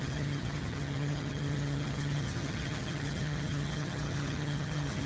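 Wolverine hop harvester running, a steady machine hum with a low tone that comes and goes every second or so.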